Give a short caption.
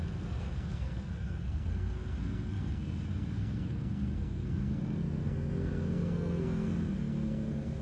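Quad bike and off-road vehicle engines running and revving in a muddy track, the pitch rising and falling throughout.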